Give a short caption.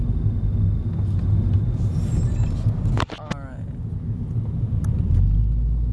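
Low road and engine rumble of a car driving, heard from inside the cabin.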